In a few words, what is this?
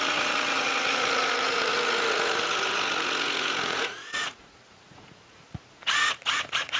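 impact driver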